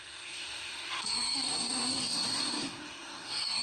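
Power drill turning a diamond core bit through a stone countertop: it starts about a second in, grinding with a steady high whine, stops briefly near three seconds, then runs again. The drill is run slow because the bit is almost through the stone.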